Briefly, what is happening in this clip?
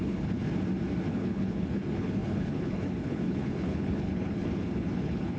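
Cabin noise of a Boeing 737-800 taxiing, its CFM56-7B engines at low taxi power: a steady low drone with no change in level.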